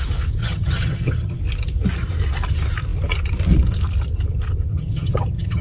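A person chewing a mouthful of food, with many small scattered mouth clicks, over a steady low hum.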